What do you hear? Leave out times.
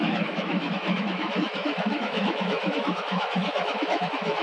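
Corn curl snack extrusion line running.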